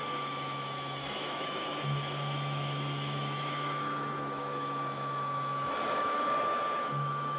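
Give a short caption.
1986 Electro Hygiene (Royal 903) upright vacuum cleaner running with a steady high-pitched motor whine.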